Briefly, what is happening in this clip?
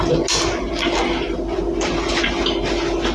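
Chewing and scattered soft mouth clicks from eating a croissant sandwich.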